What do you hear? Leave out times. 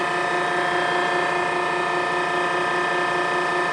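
Hose crimper's Enerpac electric hydraulic power unit running steadily, a hum with a mix of steady whining tones.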